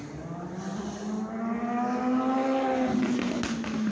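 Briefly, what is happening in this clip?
Street traffic, with a motor vehicle's engine accelerating past.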